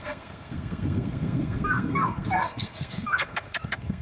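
A dog giving a few short whines and yips from about two seconds in, over a low rumbling noise, with a quick run of sharp clicks in the last second and a half.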